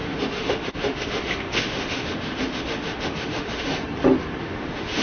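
Fingers rubbing and scrubbing quickly back and forth over a painted frame, working the fresh paint off to give a chippy, distressed finish. A sharp knock comes right at the end.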